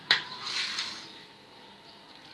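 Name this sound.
spoon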